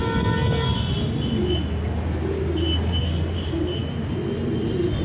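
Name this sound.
pigeon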